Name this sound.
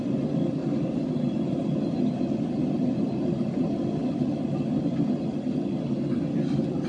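wok burner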